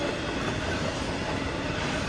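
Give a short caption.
CSX double-stack intermodal freight train rolling past: a steady, loud noise of steel wheels running on the rails as the loaded container well cars go by.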